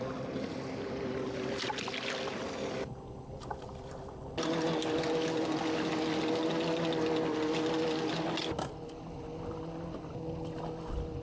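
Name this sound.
boat motor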